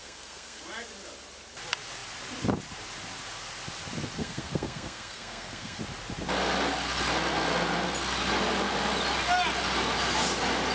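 A few metallic knocks, then a heavy vehicle engine running loudly and steadily with a deep low rumble for about five seconds.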